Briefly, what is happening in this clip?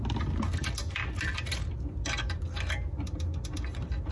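Small plastic clicks and rattles of wiring-harness connectors, bulb sockets and wires being handled and pushed onto the back of a C3 Corvette's instrument cluster.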